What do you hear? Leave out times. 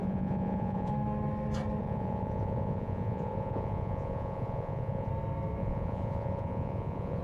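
Siemens Velaro E320 (Eurostar Class 374) traction inverter whining as the train accelerates on 3,000 V DC supply: several steady tones rise slowly in pitch over the low rumble of the running train.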